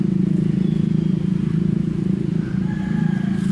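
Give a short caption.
A steady low hum.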